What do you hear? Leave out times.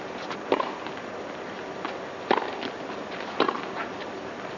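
Tennis ball struck by rackets and bouncing on the hard court during a rally.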